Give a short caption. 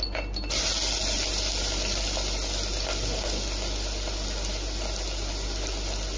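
Oil heating in a steel pressure cooker, with scattered crackles and short metallic pings.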